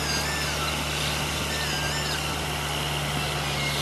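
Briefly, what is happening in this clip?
Kubota 4501 tractor's four-cylinder diesel engine running steadily under load as it works through deep paddy mud.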